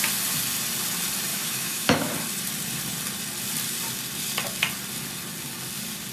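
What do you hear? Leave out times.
Blended fresh tomato sizzling in hot oil in a frying pan as it is poured over onion, garlic and chili, the sizzle slowly dying down as it is stirred with a spatula.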